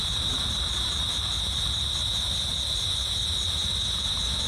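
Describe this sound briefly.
Crickets chirping steadily in a continuous high-pitched drone.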